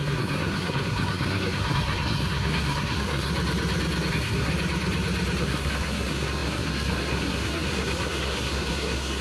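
Diesel engine of a 3000 hp ZCU-30 diesel-electric locomotive running at idle, heard close up alongside its hood. It is a steady, loud, deep pulsing sound that shifts lower about six and a half seconds in.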